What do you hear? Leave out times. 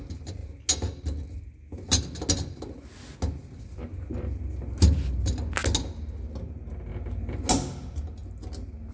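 Irregular metal clicks and clinks as a garbage disposal's steel mounting ring and snap ring are worked by hand onto the sink flange, the snap ring being pushed into its groove so it holds the mount up.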